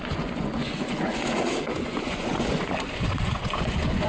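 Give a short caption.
Trek Remedy mountain bike ridden along a forest trail: wind buffets the action camera's microphone as an uneven low rumble, with scattered sharp clicks and rattles from the bike and the ground.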